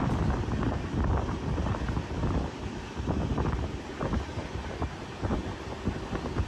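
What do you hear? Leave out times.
Coaches of the Patna–Ranchi Jan Shatabdi Express running along the track, heard from an open doorway: a steady rumble and clatter of steel wheels on the rails, with wind buffeting the microphone.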